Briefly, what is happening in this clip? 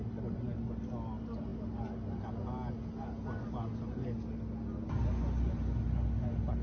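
People talking in Thai over a steady low hum from the car.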